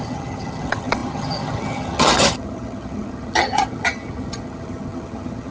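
Light clicks and clinks of a metal cookpot and its folding wire handle being handled, with a brief louder scuffle about two seconds in.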